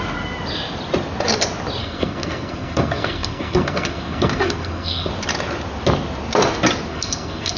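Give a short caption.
Sharp clicks and knocks of a claw-type oil filter wrench being fitted to and turned on a car's spin-on oil filter.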